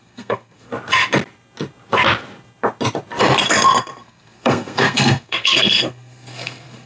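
Putty knife scraping and knocking against the inside of a metal tin of universal polyester putty as putty is dug out: a quick run of short scrapes and clinks, ending with a softer scrape near the end.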